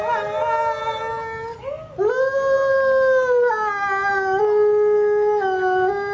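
Arctic wolf howling: a long howl tails off about two seconds in, then after a brief break a new howl swoops up, holds, and steps down in pitch a few times.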